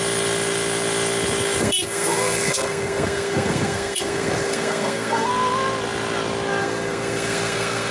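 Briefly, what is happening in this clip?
A steady motor drone made of several even tones.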